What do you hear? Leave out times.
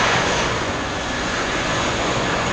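Jet airliner engines running loud.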